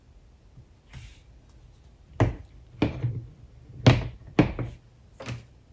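About five dull knocks and taps from a tablet being set down on a desk and handled, after a couple of soft rustles.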